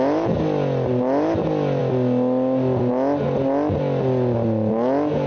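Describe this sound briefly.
BMW E36 M3's 3.2-litre S52 straight-six revved repeatedly at a standstill, heard through an exhaust with an AA track pipe midpipe and a resonator and a glasspack in place of the muffler on each side, out of quad tips.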